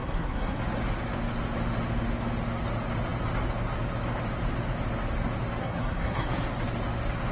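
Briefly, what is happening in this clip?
Steady low rumble and hum of construction machinery, like cement being poured into a big barrel.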